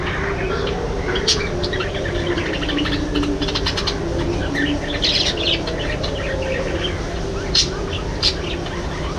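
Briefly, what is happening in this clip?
Budgerigars chirping.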